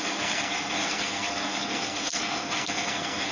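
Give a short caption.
A person eating rice and chicken curry by hand: fingers mixing wet rice on the plate and chewing, with a few sharp clicks.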